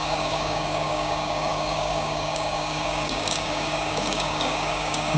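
Heat gun running steadily, an even blowing noise with a fan-motor hum. A few light clicks come from the multimeter test probes being handled.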